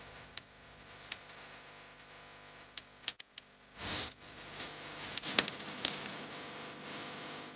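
Knife blade digging and scraping in soil and forest duff: faint scattered ticks and clicks, with a short scrape about halfway through and a sharper click about five and a half seconds in.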